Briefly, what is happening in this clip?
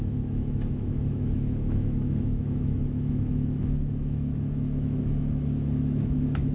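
Boat engine running steadily at cruising speed, a constant low drone with rumble, heard from inside the enclosed cabin of a Judge 24 Chesapeake under way.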